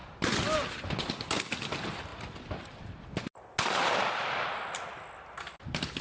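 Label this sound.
shotgun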